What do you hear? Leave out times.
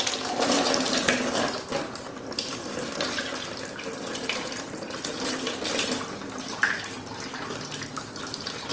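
Water poured from a glass measuring cup into the pocket of a new leather softball glove, splashing and running off into a plastic bucket, the soaking step of a hot-water glove break-in.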